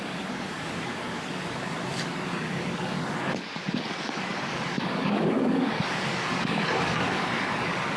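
City street sound with a steady traffic hum. A single sharp knock about three and a half seconds in, followed by a few fainter clicks and a brief swell of noise around the middle.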